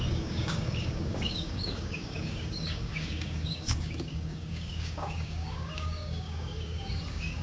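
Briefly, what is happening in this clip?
Chickens: a hen clucking and chicks peeping in many short, high cheeps, over a steady low hum.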